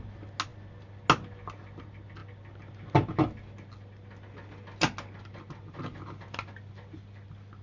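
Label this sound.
workbench handling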